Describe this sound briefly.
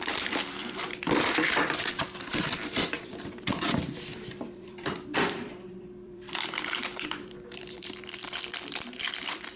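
Foil trading-card pack wrappers crinkling and rustling in irregular bursts as a sealed card box is cut open and its packs are pulled out and stacked.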